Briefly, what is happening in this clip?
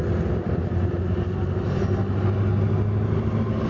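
Diesel locomotive engine running with a steady low drone.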